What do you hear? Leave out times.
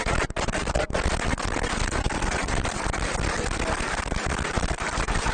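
Football crowd cheering and clapping a goal, starting suddenly and staying loud and dense throughout.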